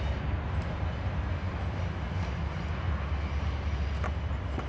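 Steady low outdoor rumble, with a couple of faint ticks near the end.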